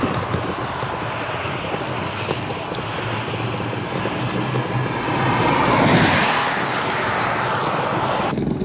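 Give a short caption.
Bicycle tyres hissing on a wet road surface in rain, with wind noise on the microphone.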